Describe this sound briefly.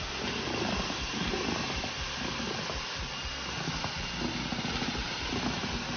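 A motor-driven blower running steadily, giving a loud, even rush of air.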